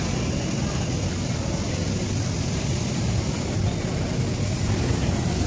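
Steady low rumble with a hiss over it: continuous background noise of a large indoor space, with no distinct sounds standing out.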